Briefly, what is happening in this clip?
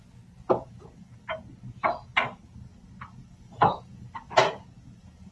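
Black slotted cooking spoon knocking against the pan and the chicken pieces while stirring.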